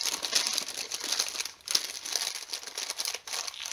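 A white paper bag crinkling and crumpling as it is handled and scrunched up in the hands, with two brief pauses.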